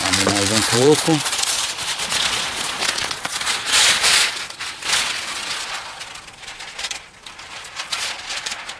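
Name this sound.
tint film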